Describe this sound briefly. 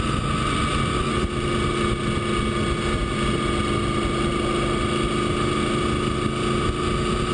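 Motorcycle engine running while riding, heard from on the bike, over a steady rush of wind and road noise.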